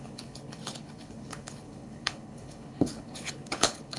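Gloved hands handling cut-out craft-paper pieces: light paper rustles and scattered sharp little clicks and taps, with a quick cluster of them about three to four seconds in.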